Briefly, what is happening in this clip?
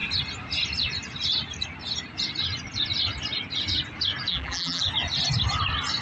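A flock of small birds chirping and chattering, many calls at once.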